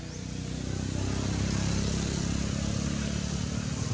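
A motor vehicle engine running, growing louder over the first two seconds and then holding steady as a low hum.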